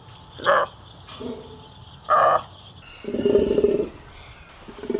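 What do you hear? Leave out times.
Golden takin calling: a few short calls.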